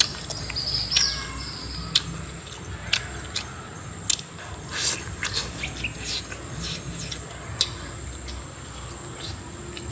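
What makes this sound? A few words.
insects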